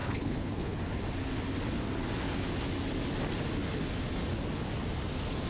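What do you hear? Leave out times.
Bass boat's outboard motor running at speed: a steady engine drone under the rush of water and spray from the wake, with heavy wind buffeting on the microphone.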